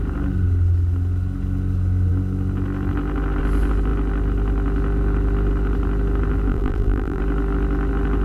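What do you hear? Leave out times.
Outboard motor of an aluminium boat running at low cruising speed, a steady drone.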